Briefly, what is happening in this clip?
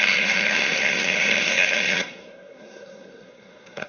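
TIG welding arc buzzing steadily as filler rod is tacked onto metal tubing.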